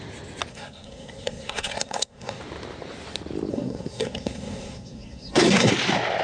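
A single shot from a CZ 512 semi-automatic rifle in .22 WMR about five and a half seconds in, sharp and loud, with a ringing tail that dies away over the next second and more. Before it come a few small metallic clicks and knocks of the rifle being handled and readied.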